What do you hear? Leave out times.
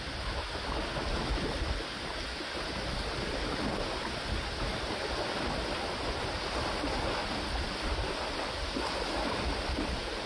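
River waves washing and lapping onto a sandy bank, with wind rumbling on the microphone.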